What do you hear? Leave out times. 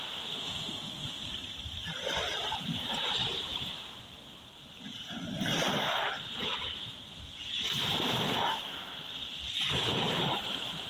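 Small waves breaking on a pebble beach and washing up over the stones, one surge after another.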